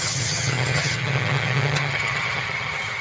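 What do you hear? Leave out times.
Metal lathe running with a steady hum while a cutting tool plunges into the face of a spinning metal pulley.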